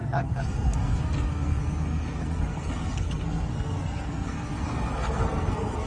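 Steady low rumble of a car driving, heard from inside its cabin.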